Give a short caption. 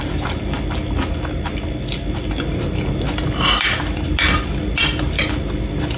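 Close-miked eating sounds: soft chewing of saucy noodles.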